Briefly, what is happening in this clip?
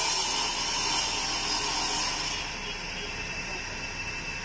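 Electric circular stone-cutting saw slicing through a stone slab as it is pushed through the blade: a loud, high grinding.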